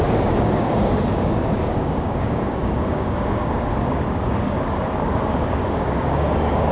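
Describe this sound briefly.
Big rigs passing on the highway.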